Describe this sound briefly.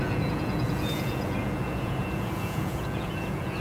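Low rumble of a receding VIA Rail Siemens Venture passenger train (Charger locomotive and coaches), slowly fading as it draws away down the line. Faint bird chirps sound above it.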